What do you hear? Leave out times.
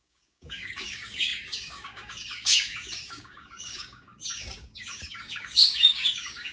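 A flock of budgerigars chattering and chirping, a dense stream of short high calls with louder clusters.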